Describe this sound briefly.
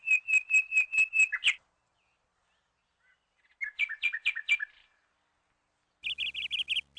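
Caged pet finches and parakeets chirping in short bouts of quick, high, repeated notes with silent gaps between, starting and stopping abruptly.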